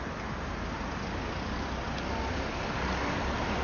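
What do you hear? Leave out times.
Road traffic on a city street: a steady wash of passing cars and heavier vehicles.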